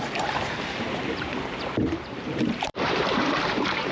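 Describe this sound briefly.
A small wooden rowing boat being rowed through calm water: the splash and lapping of water at the hull and oar.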